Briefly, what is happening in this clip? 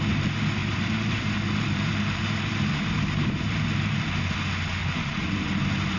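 Toyota Tacoma's engine running hard as the truck drives fast over a sandy dirt track, with a steady rush of wind and tyre noise. The engine note shifts up and down a few times with throttle and gear changes.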